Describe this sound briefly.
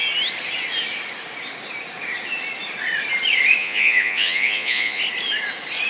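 Many small birds chirping and twittering over a faint steady hiss, as in a nature-ambience track.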